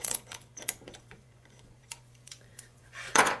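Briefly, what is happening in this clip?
Irregular metallic clicks and clinks of a small socket and hand tools working the screws of a Delco alternator's case.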